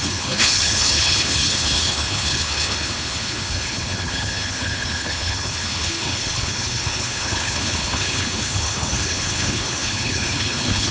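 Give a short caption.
Loaded coal hopper cars rolling past at close range: a steady rumble of steel wheels on rail, with high-pitched wheel squeal over it.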